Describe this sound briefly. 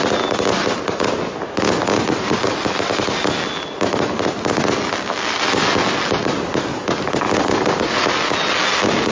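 Ground fireworks crackling and popping nonstop in a dense, rapid stream.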